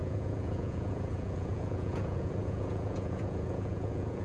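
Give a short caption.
Wright R-1820 Cyclone nine-cylinder radial engines of a Boeing B-17G Flying Fortress running on the ground, a loud, steady, deep drone.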